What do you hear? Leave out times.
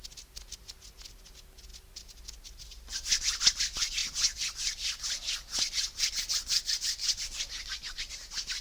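Bare hands rubbing and brushing together close to a foam-covered microphone: a fast, dry swishing in long loud stretches, with quieter spells of lighter rustling in between.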